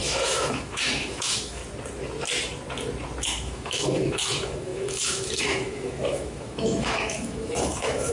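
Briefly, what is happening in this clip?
Close-up eating sounds.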